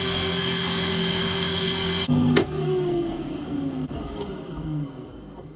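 Electric motor of a vintage buffing machine running steadily with a high whine, then a sharp click from its stop button just before 2.5 s in. The motor and polishing wheel then spin down, their hum falling in pitch and fading over about two seconds.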